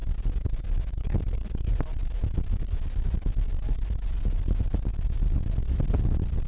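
A loud, steady low rumble with scattered faint crackles.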